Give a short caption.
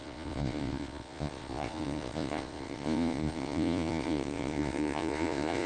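Royal Mail Class 325 electric multiple unit running past, its wheels clicking irregularly over rail joints over a low rumble that grows louder as it nears.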